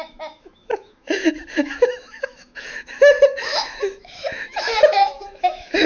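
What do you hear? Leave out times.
Two young girls laughing hard in repeated fits of giggles.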